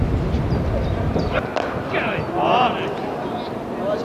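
A single sharp crack of a cricket bat striking the ball, about two seconds in, over faint open-field ambience; faint distant shouts follow.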